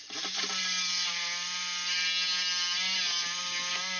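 Electric reciprocating saw running, its blade cutting into a wooden block between the wall studs, with a steady motor whine. It cuts out for a moment just after the start, then runs on without a break.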